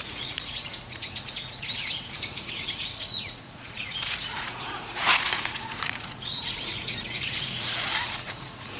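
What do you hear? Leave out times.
Dry fallen leaves crunching and rustling in a few sharp bursts as feet and a cat's paws move through them, with birds chirping in quick twittering runs in the background.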